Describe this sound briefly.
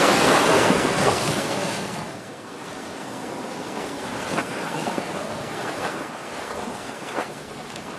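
Ocean waves washing onto a beach.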